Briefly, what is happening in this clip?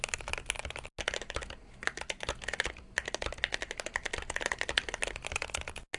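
Steady, fast typing on a Keychron Q6 mechanical keyboard, many quick clacks in an uneven rhythm.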